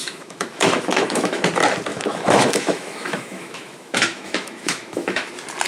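Knocks, taps and scraping on a large cardboard box as it is cut open with a utility knife, the loudest knock about two and a half seconds in.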